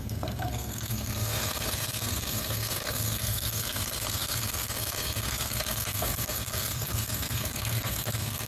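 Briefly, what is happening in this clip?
Chopped scallions and ginger sizzling and crackling in a little hot rice oil in a wok.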